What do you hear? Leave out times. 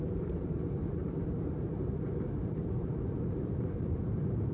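Steady cabin noise inside an Airbus A321 airliner in flight on descent: a low rush of airflow and engine drone.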